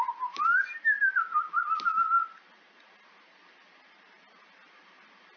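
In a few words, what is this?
whistling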